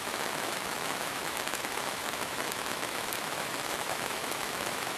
Soundscapes > Nature
24h ambiance pt-05 - 2025 04 16 06H00 - 07h38 Gergueil Greenhouse
Subject : One part out of ten of a 24h MS recording of Gergueil country side. Recorded inside a Greenhouse. Date YMD : Project starting at 20h20 on the 2025 04 15, finishing at 20h37 on the 2025 04 16. Location : Gergueil 21410, Côte-d'Or, Bourgogne-Franche-Comté. Hardware : Zoom H2n MS, Smallrig Magic-arm. At about 1m60 high. Weather : Rainy, mostly all night and day long. Processing : Trimmed added 5.1db in audacity, decoded MS by duplicating side channel and inverting the phase on right side. (No volume adjustment other than the global 5.1db).